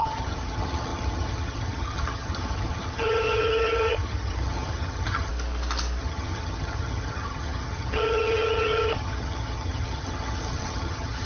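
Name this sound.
telephone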